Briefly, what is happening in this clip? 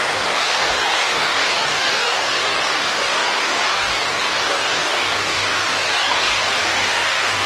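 Rushing water: a steady, even hiss.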